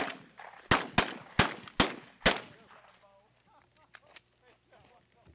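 Volley of shotgun fire: six blasts in quick succession over about two and a half seconds, from more than one gun.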